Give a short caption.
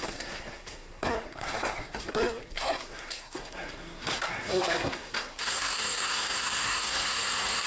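Electric demolition hammer chiselling through a concrete cinder-block foundation wall.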